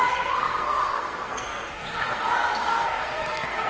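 Gymnasium ambience during a stoppage in play: faint, distant voices of players and spectators carrying in the hall.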